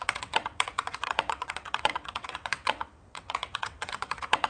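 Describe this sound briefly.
Typing on an Akko mechanical keyboard.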